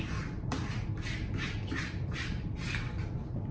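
Eating sounds: soft chewing and mouth noises repeating about three times a second, with forks working on plates and one sharp click about half a second in.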